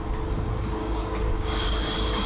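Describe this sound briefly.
A man breathing close to a clip-on microphone, heard as low rumbling noise that slowly grows louder, over a faint steady hum.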